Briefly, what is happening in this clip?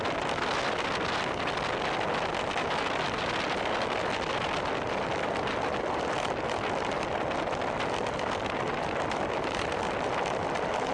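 Steady rushing wind on the microphone of a camera fixed to a road bike's handlebar, riding downhill at speed.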